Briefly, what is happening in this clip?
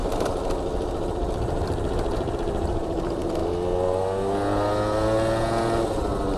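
A Gilera Stalker's 50cc two-stroke scooter engine under way off-road, its revs rising and falling several times as the throttle is opened and eased.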